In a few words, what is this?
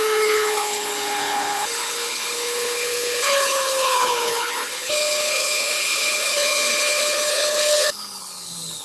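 router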